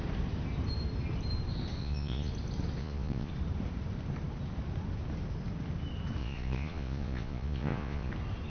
Glen Cedar Bridge - Glen Cedar Bridge after rain
Recorded (with Zoom H5) on the Glen Cedar pedestrian bridge. Some rain can be heard falling from the trees.
Ontario, Canada, 28 May, 20:00